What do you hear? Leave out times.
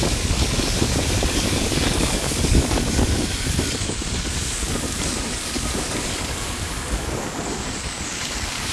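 Wind buffeting the microphone of a phone filming from a moving car, over the rumble of the car on the road.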